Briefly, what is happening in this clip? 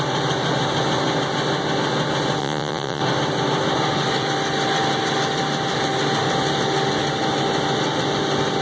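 Packer 750 wood grinder's engine running steadily, with an unchanging hum and whine and no rise or fall in speed.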